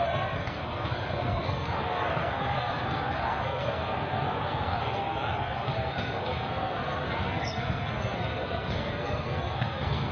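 Volleyballs bouncing and being struck on the sport courts of a large, echoing hall, over a steady babble of many voices. A few short high squeaks come in the second half.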